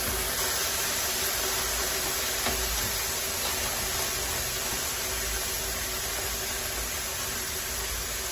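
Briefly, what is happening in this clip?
Raw meat cuts sizzling in hot olive oil in a frying pan.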